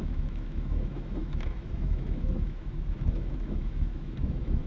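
Heavy rain beating on a car's windshield and roof, heard inside the cabin over the steady low rumble of the car driving on a wet expressway.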